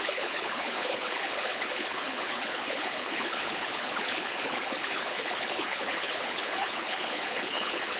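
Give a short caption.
Steady rush of running water.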